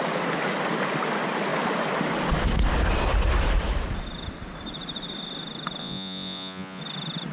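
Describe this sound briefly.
Shallow river water rushing over stones close by.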